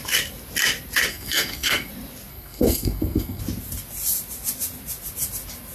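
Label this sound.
pepper mill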